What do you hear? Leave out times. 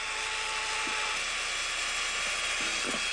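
Handheld electric mixer running steadily, its beaters whirring through egg yolks and sugar in a metal bowl.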